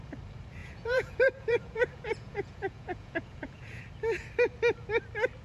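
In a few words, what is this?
duck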